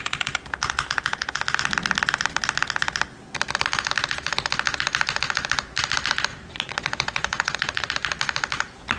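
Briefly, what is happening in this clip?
Mechanical keyboard typing: a GEON F1-88 aluminium board with JWK ALS linear switches (nylon housings, POM stems, lubed with Krytox 205g0), an FR-4 plate and PBT keycaps.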